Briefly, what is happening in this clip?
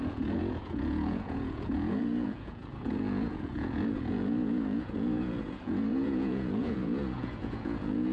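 Dirt bike engine starting out quietly.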